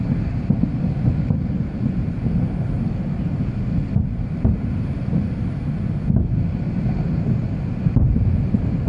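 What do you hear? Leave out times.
Distant fireworks bursting.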